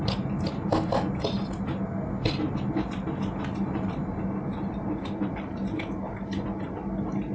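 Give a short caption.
Metal forks and spoons clinking and scraping against steel plates while eating fried rice.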